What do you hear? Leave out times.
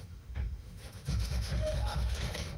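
Small knife faintly scraping and slicing as the skin is cut away from a perch fillet.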